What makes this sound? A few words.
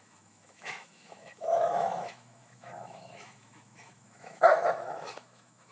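dog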